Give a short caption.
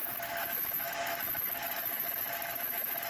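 Small metalworking lathe running steadily while its cutter turns a brass wheel blank held in a 4C collet, with a constant whine over the running noise. The cut is smooth, without chatter.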